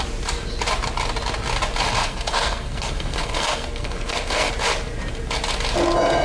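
Plastic puzzle cube being twisted by hand: faint, irregular clicking of its layers turning, a few clicks a second, with a slightly louder rattle near the end.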